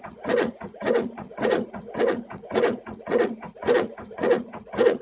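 3D printer's stepper motors whirring in quick back-and-forth strokes, just under two a second, as the print head drags a fine-tip Sharpie across paper in hatching lines.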